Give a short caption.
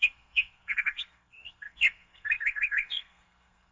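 A looped recording of bird chirping.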